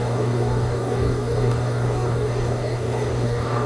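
Steady low electric hum of an industrial sewing machine's motor idling with the needle still, no stitching.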